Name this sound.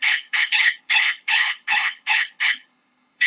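falcon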